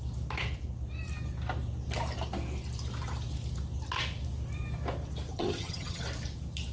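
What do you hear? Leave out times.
Plastic filter media baskets from a canister filter knocked down one after another on a wet concrete floor, with water dripping off them.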